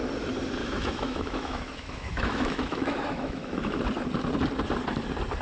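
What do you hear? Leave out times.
Mountain bike ridden down a dirt trail: tyres rumbling over the ground, with the bike rattling and knocking over bumps throughout.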